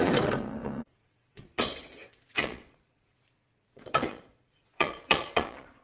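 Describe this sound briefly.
Drill press running, its twist bit cutting through rusty rectangular steel tubing, a steady grinding with a constant motor hum.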